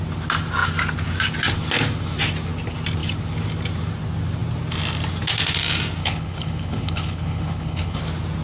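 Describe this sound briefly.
Small Phillips screwdriver clicking and ticking against a laptop's heatsink screws as they are backed out, with light metallic clinks as the screws and the motherboard are handled.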